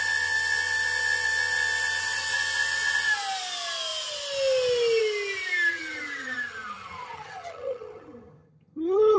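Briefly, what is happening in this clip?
Brushless DC electric mid-drive motor spinning up with no load, its whine made of several tones that rise and fall together with motor speed.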